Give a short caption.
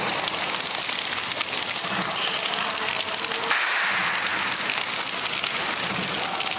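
Horizontal flow-wrap bread packing machine running.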